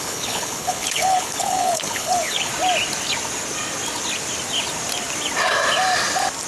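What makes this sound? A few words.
animal call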